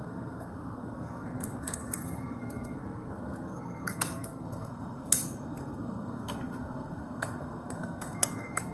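Light, scattered clicks and taps of small plastic parts: a miniature toy waste cart being handled and set against a scale-model garbage truck's rear tipper. About a dozen clicks, the sharpest around four and a half seconds in and near the end, over a steady faint hiss.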